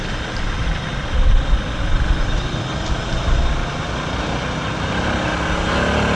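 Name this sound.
mini bike engine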